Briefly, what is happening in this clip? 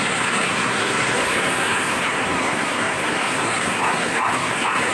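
Steady heavy rain from the tropical storm. A few short animal calls cut through it.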